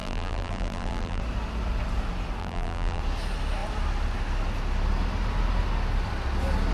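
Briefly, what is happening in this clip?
A double-decker bus driving past close by, over a background of road traffic.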